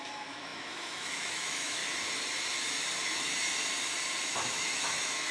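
Chain-driven conveyor of perforated steel slats running: a steady mechanical rumble and rattle with a faint steady whine, building up over the first second. A single short knock sounds a little past halfway.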